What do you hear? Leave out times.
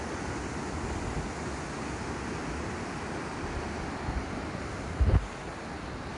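Fast-flowing stream rushing steadily.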